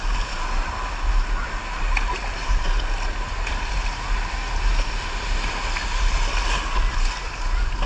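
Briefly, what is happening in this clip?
Wind buffeting the camera microphone over the steady hiss and splash of surf and water around a surfski being paddled through small breaking waves.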